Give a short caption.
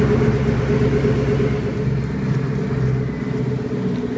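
Ford GT's supercharged 5.4-litre V8 running steadily at low revs just after startup.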